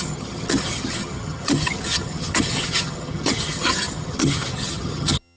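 A metal digging bar jabbed into packed earth, a sharp thud about once a second, seven strikes, over a low steady hum.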